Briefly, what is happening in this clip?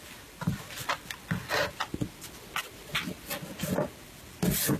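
Pencil drawing on paper at a wooden desk.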